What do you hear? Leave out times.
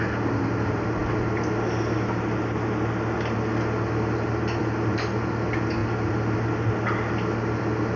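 Steady low hum and hiss of an old home-video soundtrack, with a few faint small clicks scattered through it.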